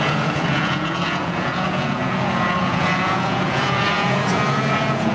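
Engines of several banger racing cars running together on the track, a steady mixed engine noise with repeated rising pitch as drivers rev and accelerate.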